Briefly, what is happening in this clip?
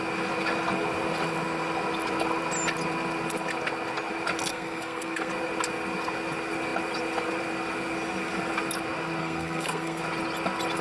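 Scattered small clicks and light taps of hands handling plastic and metal model parts and wiring, over a steady electrical hum.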